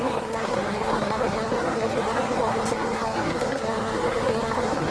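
A pot of fish curry bubbling steadily at the boil, nearly done: a dense run of small pops and bubbles over an even hiss.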